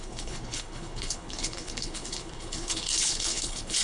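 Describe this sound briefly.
Foil wrapper of a Panini Essentials basketball card pack crinkling and tearing as it is opened by hand.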